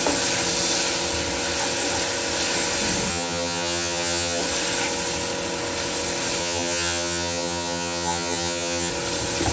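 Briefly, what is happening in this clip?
Wooden spatula stirring and scraping vermicelli in tomato masala around a metal cooking pot, with irregular scraping and rubbing. A steady whirring hiss with a hum runs underneath.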